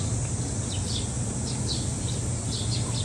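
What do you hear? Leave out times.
Outdoor ambience: a steady high buzz with rapid, repeated high chirps over a steady low rumble.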